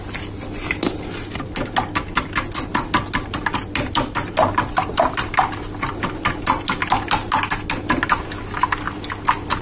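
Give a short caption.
Whisk beating eggs and sugar in a glass bowl: fast, rhythmic ticks of the wires against the glass. The ticks come in two long spells.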